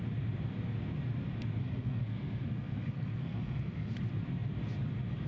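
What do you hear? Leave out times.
Automatic car wash machinery running: a loud, steady rushing noise with a deep rumble underneath and no let-up.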